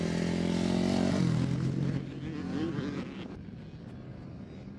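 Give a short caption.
Dirt bike engine revving up and dropping back in steps as the bike rides the track.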